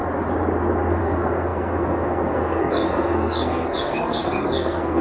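Steady rushing road-traffic noise with a low hum throughout. About three seconds in, a songbird calls five quick high notes, each sliding down in pitch.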